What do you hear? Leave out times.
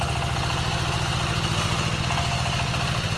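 Single-cylinder diesel engine of a công nông two-wheel tractor chugging steadily while it pulls a trailer loaded with logs.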